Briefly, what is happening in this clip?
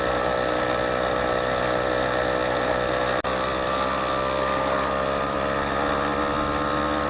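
A vehicle's engine running steadily under way.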